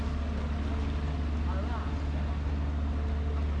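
Small motorboat's engine running steadily, a constant low drone with a steady hum of engine tones above it.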